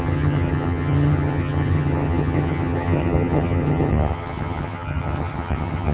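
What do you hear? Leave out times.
Quad bike (ATV) engine running while the bike drives across a grass paddock, a steady low drone.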